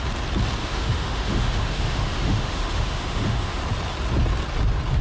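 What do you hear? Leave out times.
Heavy rain drumming on a moving car, heard from inside the cabin over a steady low drone of the car in motion.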